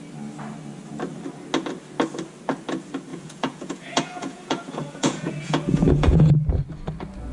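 Irregular clicks and knocks of hard plastic parts being handled and fitted while a storage box is installed, with a louder low rumble of handling about five and a half seconds in.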